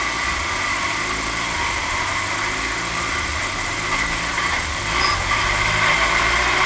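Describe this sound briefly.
Turbocharged 1.8-litre 20-valve four-cylinder of an Audi quattro drag car running steadily, without hard revving, heard from inside the cabin through an overloaded microphone.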